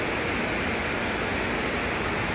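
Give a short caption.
Steady, even din of a graphite processing plant's machinery running, with a faint low hum coming and going.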